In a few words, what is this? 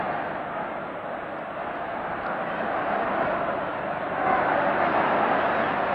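crowd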